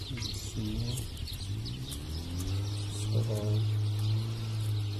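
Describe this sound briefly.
Small birds chirping in quick, high, falling calls.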